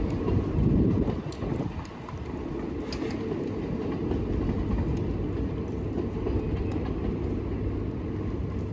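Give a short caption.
Double-deck Transilien commuter train, a locomotive-hauled push-pull set, running past on the station approach tracks: a steady low rumble of wheels on rail.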